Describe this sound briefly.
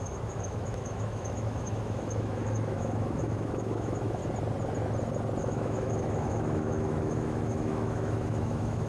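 Aérospatiale AS350B Écureuil helicopter approaching to land, its rotor and turbine drone growing steadily louder as it comes closer.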